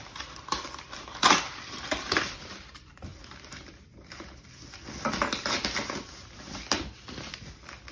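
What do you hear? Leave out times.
Plastic packaging wrap being handled and pulled off scooter parts: irregular crinkling and rustling with sharp crackles and clicks.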